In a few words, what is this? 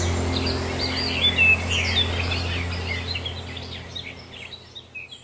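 birdsong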